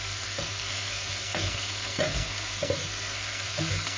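Pork and vegetable stir-fry sizzling steadily in a non-stick pan as a wooden spatula stirs it, with about six knocks of the spatula against the pan.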